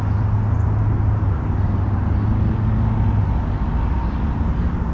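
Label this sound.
vehicle engine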